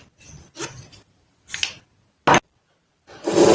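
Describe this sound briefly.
Kitchen handling noises.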